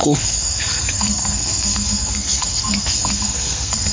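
Steady, high-pitched insect drone in two shrill tones, with faint scattered ticks.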